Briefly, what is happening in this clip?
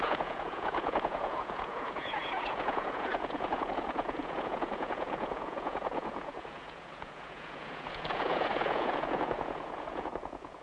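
A dense chorus of short-tailed shearwaters (mutton birds) calling at a breeding colony.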